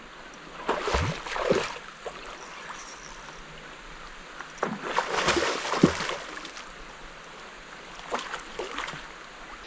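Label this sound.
fish splash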